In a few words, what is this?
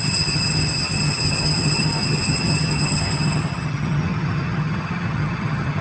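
altar bell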